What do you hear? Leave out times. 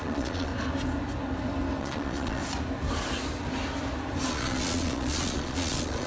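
Soft handling of pebble mosaic tiles, with a few light clicks of stone against stone as pieces are pressed into place.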